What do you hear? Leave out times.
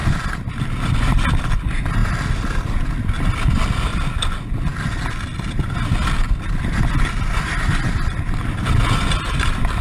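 Skis scraping and clattering over a rock-hard, frozen piste, with repeated sharp knocks as they hit bumps and ridges in the icy snow.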